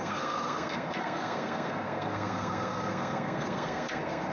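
Gloved hands handling and rubbing against the steering linkage parts, a steady scraping and rustling, with one sharp click about four seconds in.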